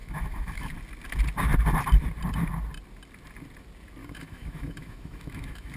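Bicycle trailer rolling and rattling behind a bike, with wind rumbling on the microphone. About one and a half seconds in there is a louder stretch of bumping and rattling as the wheels go from wooden bridge planks onto asphalt, then the rolling goes quieter and smoother.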